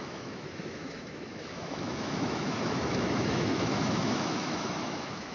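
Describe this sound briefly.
Small waves breaking and washing up on a beach.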